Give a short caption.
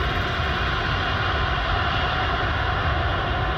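Jet engines of a Singapore Airlines Airbus A380 (Rolls-Royce Trent 900s) running loud as the jet moves along the runway.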